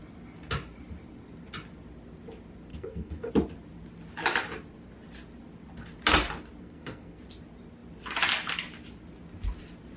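Items being picked up and handled on a wooden coffee table while tidying: scattered light knocks and clatters of cups and objects, with a few short rustling scrapes.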